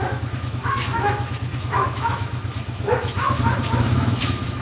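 Small pets crying with short high calls, about one a second, over a steady low hum.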